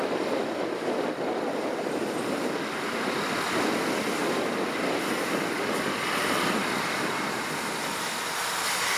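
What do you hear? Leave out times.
Highway traffic rushing past close by, a steady noise that swells and eases as vehicles go by.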